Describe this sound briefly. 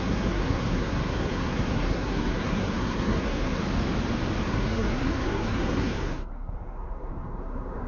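Water rushing over a low weir in a steady, even hiss.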